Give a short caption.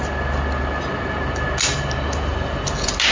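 Clicks and clatter of small hard parts being taken apart by hand: a screwdriver prying at the clear plastic roller frame of a BV20 note acceptor, with metal pins, rubber rollers and the screwdriver set down on a wooden table.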